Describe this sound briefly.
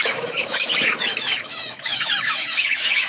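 A flock of budgerigars chattering: many overlapping high chirps, warbles and squawks, with brief lulls.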